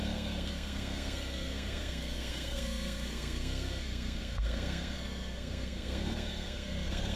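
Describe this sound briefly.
ATV engine revving and easing off again and again while riding.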